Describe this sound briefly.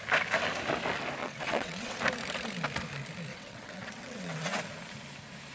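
Mountain bikes passing on a rough dirt forest trail: repeated sharp clatters and knocks from tyres and bikes going over roots and rocks, over a low wavering drone.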